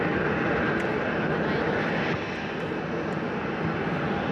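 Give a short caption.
Boeing 747-400's four jet engines running at taxi power as the airliner rolls along the taxiway.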